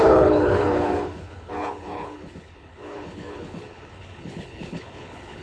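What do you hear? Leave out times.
Amtrak GE P42DC diesel locomotive sounding its horn for the grade crossing: a long blast, a short one.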